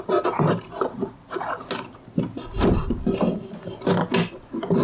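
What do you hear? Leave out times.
Braun T1000CD radio chassis being worked loose and lifted out of its metal case by hand.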